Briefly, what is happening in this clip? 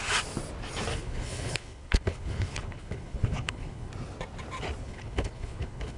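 Handling noise as the camera is carried and set down on concrete.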